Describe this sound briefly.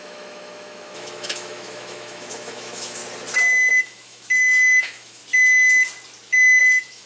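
Rival microwave oven: a keypad beep.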